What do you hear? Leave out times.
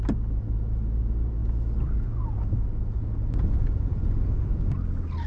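Inside the cab of a truck driving slowly over a snowy dirt road: a steady low engine and tyre rumble, with a few light clicks. A short falling squeak.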